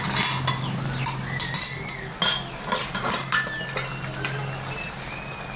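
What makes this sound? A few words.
simmering curry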